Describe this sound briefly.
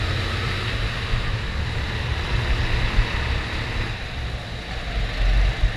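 Go-kart engines running slowly with the karts lined up.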